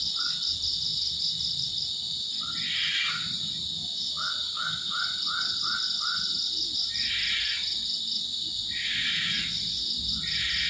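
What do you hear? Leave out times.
Night-time chorus of insects such as crickets: a steady high buzzing.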